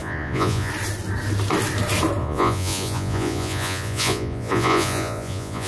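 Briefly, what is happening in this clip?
A hand mashing and kneading soft food on a ceramic plate, with a handful of light, irregular clinks as fingers and wrist bangles knock against the plate.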